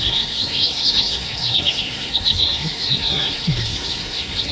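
Birds chirping and twittering: many short, high call notes, often falling in pitch, overlapping without a break.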